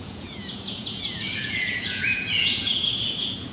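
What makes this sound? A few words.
songbird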